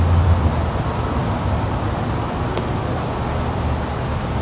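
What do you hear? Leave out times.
Crickets trilling in a steady, high-pitched, evenly pulsing chirr.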